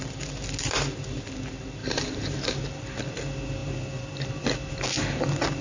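Mouth chewing a crisp pan-toasted tortilla wrap topped with strawberry slices: scattered, irregular crunches, a little louder about half a second in and again near the end.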